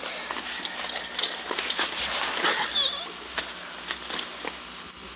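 Handheld phone being moved about while walking on dry grass: scattered clicks, rustles and knocks, with one sharp knock about one and a half seconds in.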